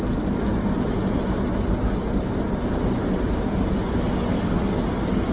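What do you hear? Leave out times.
A steady low rumble and hiss of background noise with a constant low hum. Nothing stands out from it and there are no separate knocks or calls.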